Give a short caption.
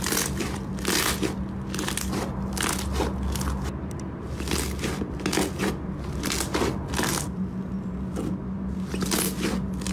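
Hands pressing, squeezing and stretching slime: a dense run of sticky crackles and pops.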